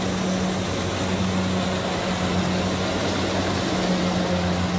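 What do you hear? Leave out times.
Kubota DC68G combine harvester's diesel engine running steadily under load while it cuts and threshes rice, a constant low hum under a dense mechanical rush from the cutting header and threshing drum.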